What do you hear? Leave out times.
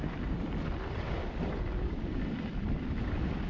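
Wind rushing over the microphone during a downhill ski run, with the hiss of skis sliding over snow, swelling and easing a little from moment to moment.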